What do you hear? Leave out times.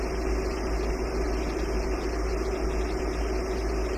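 Steady room tone with no speech: a constant low hum and hiss.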